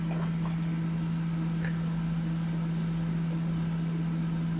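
A steady low hum, with a few faint light clicks in the first two seconds.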